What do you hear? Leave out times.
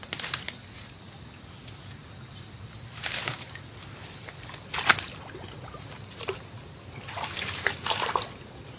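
Shallow river water splashing and sloshing in short irregular bursts as hands and a bamboo fishing rod work at the water's edge, over a steady high insect drone.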